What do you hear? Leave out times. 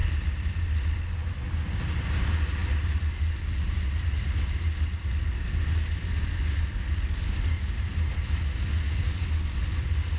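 2015 Ducati Multistrada's V-twin engine running at road speed through bends, its note rising and falling with the throttle, over a steady low wind rumble on the microphone.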